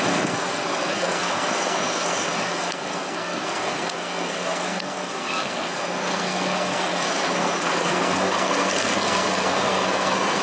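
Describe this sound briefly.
Tracked demolition excavator working on a concrete multistorey car park: a steady diesel engine hum under the crunching and clatter of concrete being broken by the jaw attachment and rubble falling.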